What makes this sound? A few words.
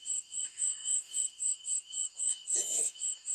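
insects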